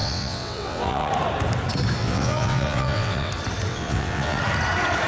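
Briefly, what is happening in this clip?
Basketball dribbled and bouncing on the hardwood floor of a large gym during a game, under indistinct shouts and chatter from players and spectators.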